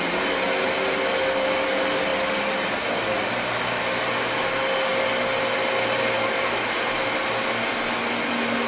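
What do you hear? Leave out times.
Dyson DC33 Multi Floor upright vacuum cleaner running steadily while being pushed back and forth over carpet. It makes a continuous rushing noise with a steady high whine, and its level and lower pitch waver slightly with each stroke.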